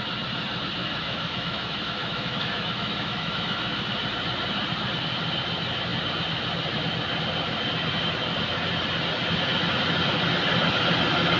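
Diesel engine of a Pakistan Railways ZCU-20 diesel-electric locomotive running under power as it pulls a passenger train out of the station, growing steadily louder as it approaches.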